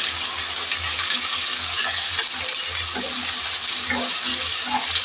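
Onion with ginger and garlic paste sizzling in hot oil in a pan, stirred with a wooden spatula that gives a few soft scrapes against the pan.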